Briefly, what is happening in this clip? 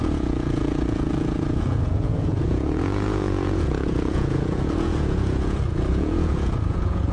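Dirt bike engine heard from on the bike, running loud and steady under load. The pitch rises and falls as the throttle opens and closes.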